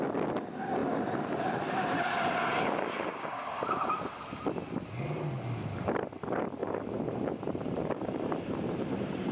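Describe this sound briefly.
A 2007 Ford Mustang GT's 4.6-litre V8 revving hard, its pitch rising and falling, while the rear tyres spin and squeal through a smoky burnout and donuts.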